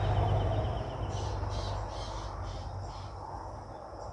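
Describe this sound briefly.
Outdoor ambience: a low rumble on the microphone that fades away, with faint, repeated high insect chirps above it.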